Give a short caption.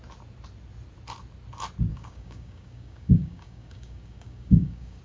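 Gigaminx (5x5 dodecahedron twisty puzzle) being turned by hand, giving a few faint, scattered plastic clicks.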